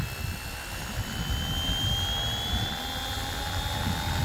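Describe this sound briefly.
RC helicopter spooling up on the ground before lift-off: a motor whine and rotor sound, its pitch rising slowly and steadily as the head speed builds.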